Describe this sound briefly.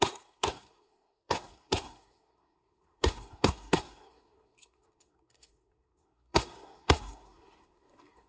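Pistol shots fired in pairs and quick strings of three to five during a timed IDPA stage, about sixteen sharp cracks in all, with short silent gaps where the shooter moves to the next position.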